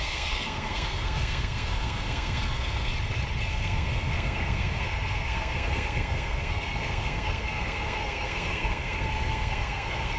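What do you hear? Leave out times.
Wind rushing over the microphone of a camera on a road bike descending at speed: a constant heavy rumble with a steady whine over it.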